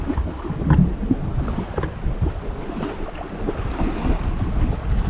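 Wind buffeting the microphone over water sloshing around a small boat at sea, a steady low rumbling noise with many short irregular sounds through it.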